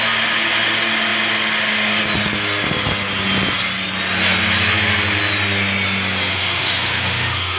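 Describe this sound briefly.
Electric circular saw running through a long cut in plywood sheet: a steady high motor whine over the hiss of the blade in the wood, the whine wavering slightly in pitch now and then.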